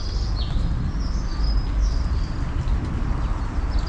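Small songbirds chirping and twittering in short high phrases, over a steady low rumble.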